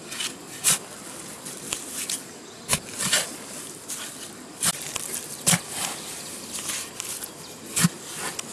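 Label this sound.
hoe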